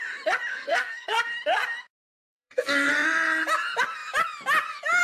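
Hearty human laughter in quick pulses, about two or three a second. It breaks off into a brief silence about two seconds in, then resumes and ends on a longer held note.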